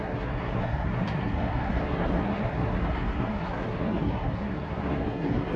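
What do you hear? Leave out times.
Toyota Land Cruiser 76 series driving slowly over a rough, stony dirt track: a steady rumble of engine and tyres on loose rock, with a few faint knocks.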